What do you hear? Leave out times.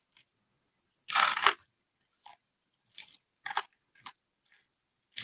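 Crisp fried banana-leaf chips (keripik daun pisang, battered leaf fried crisp) being bitten and chewed.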